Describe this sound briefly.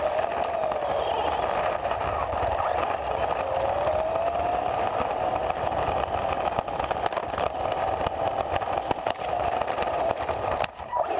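RC car driving over rough asphalt with a camera on board: a steady rolling rumble from the wheels under a motor whine that rises and falls in pitch with the throttle.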